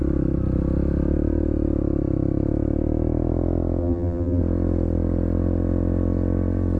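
Dirt bike engine running at low revs while ridden slowly, its pitch rising a little over the first few seconds and then holding steady.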